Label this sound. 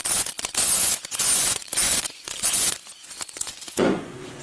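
scraping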